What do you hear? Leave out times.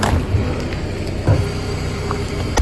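A car tyre rolling over a paper coffee cup with a plastic lid: a dense run of crackling and snapping as the cup is crushed flat.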